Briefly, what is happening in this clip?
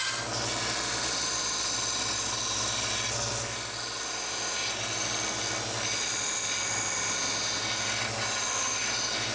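Benchtop bandsaw running as small blocks of Lebanon cedar are fed through it and cut roughly round.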